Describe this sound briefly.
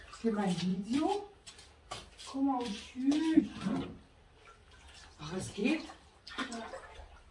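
Pool water splashing and sloshing as a net is dipped and dragged through it, with short vocal sounds now and then between the splashes.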